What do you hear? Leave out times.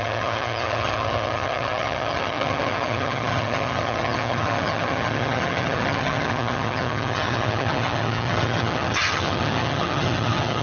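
EMD WDP 4B diesel-electric locomotive, a two-stroke EMD 710 engine, notching up and pulling a passenger train away from a halt.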